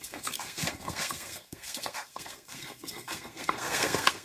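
Kitchen knives cutting vegetables on wooden cutting boards: irregular sharp knocks of the blade hitting the board. A denser, rough scraping noise builds near the end.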